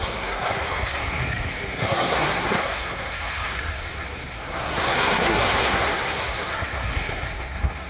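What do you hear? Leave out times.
Ocean surf.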